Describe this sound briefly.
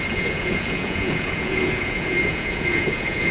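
Electric go-kart driving on a concrete track, heard close from the fender: a steady high motor whine over rumbling tyre and chassis noise.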